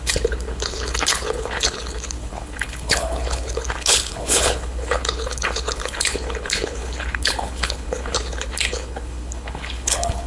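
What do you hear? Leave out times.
Close-miked eating of chicken curry with rice by hand: wet mouth smacks, chewing and bites in many short, sharp clicks, with the squish of fingers mixing rice into the curry.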